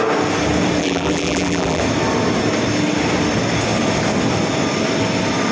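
Steady mechanical running noise of an Amada EML Z3510NT CNC punching cell and its automatic sheet loader, with a few short hisses of air.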